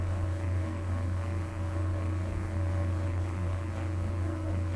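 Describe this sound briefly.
Steady low electrical hum on the recording, with a few faint steady higher tones above it and no change in level.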